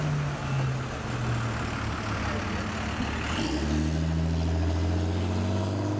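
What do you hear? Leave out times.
Heavy emergency-vehicle diesel engines running under a steady wash of street noise, with a few faint high steady tones.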